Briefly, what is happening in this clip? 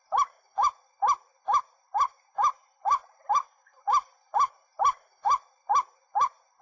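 White-breasted waterhen calling.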